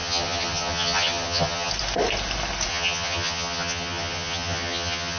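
Gram-flour-battered cod pakoras deep-frying in hot oil: a steady sizzle full of small crackles and pops, with one louder knock about two seconds in.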